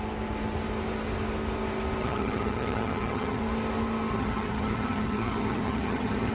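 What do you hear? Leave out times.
Seibu 2000 series electric train heard on board while running: a loud traction-motor whine that rises slowly in pitch and grows louder as the train gathers speed, over a steady wheel and rail rumble.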